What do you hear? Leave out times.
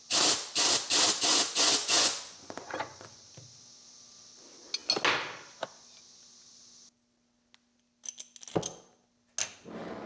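Brass oxy-acetylene torch parts being handled and screwed together on a steel workbench.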